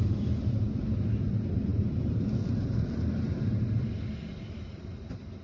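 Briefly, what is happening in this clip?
Automatic car wash machinery heard from inside the car's cabin.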